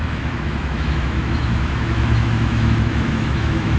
Titusville, Hopewell Township, NJ, USA - Radio aporee
This was recorded by Washington's crossing on the Delaware river.